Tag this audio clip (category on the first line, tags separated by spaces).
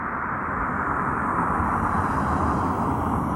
Sound effects > Vehicles
car engine vehicle